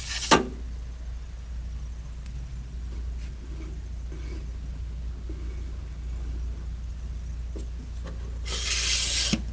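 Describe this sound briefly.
Sliding glass doors of a Mettler AE200 analytical balance's draft shield slid open and shut several times, each slide a short rasping swish ending in a sharp click, with a few lone clicks in between, over a steady low hum.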